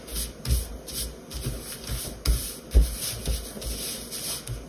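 Construction paper being handled and rubbed on a tabletop: irregular rustling strokes with a few soft taps.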